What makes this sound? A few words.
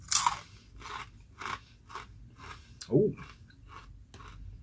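chip chewing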